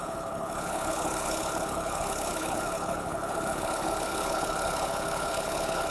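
Swept-back bowl gouge cutting a spinning bowl blank on a Record Power Coronet Herald lathe: a steady hiss of shavings being peeled off over the hum of the running lathe. The cut picks up about half a second in and eases briefly just past halfway.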